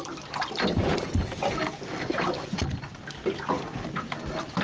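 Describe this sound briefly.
Water splashing and trickling around a small aluminium boat as a squid is netted and lifted dripping over the side, with scattered knocks and clunks of gear against the hull.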